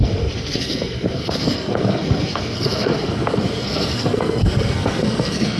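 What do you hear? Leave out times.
Distant consumer fireworks going off: a string of sharp pops and deeper booms at irregular intervals, some louder than the rest.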